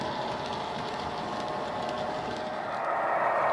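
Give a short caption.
Model railway wagons rolling along the track with a steady running rumble.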